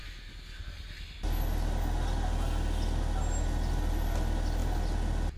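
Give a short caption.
City bus engines idling amid street noise at a crowded stop.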